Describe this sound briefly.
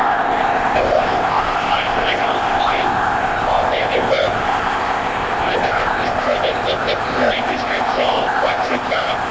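Large football stadium crowd cheering and shouting after a goal, a dense steady roar of many voices with no single voice standing out.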